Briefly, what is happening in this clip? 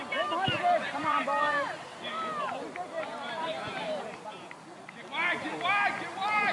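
Several voices shouting from players and sideline spectators, overlapping and unintelligible.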